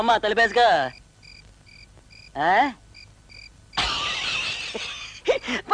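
A cricket chirping in short, evenly spaced high chirps, about three a second, heard in a pause between a man's lines of dialogue. Near the end of the pause comes a stretch of hissing noise.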